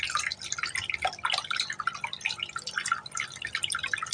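Hot oil sizzling in a tiny frying pan of breadcrumb-coated paneer balls, heard as faint, irregular crackles and ticks.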